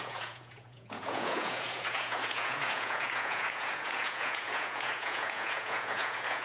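Water splashing in a baptistery tank as a person is dunked under and lifted back out, then a congregation clapping, starting about a second in and going on steadily.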